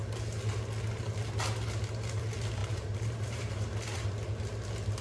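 A steady low mechanical hum, like a running motor or fan, with a light click about one and a half seconds in.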